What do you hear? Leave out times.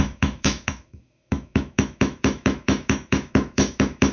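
Polished ball peen hammer tapping a 16-gauge copper wire hook on a bench block to texture it.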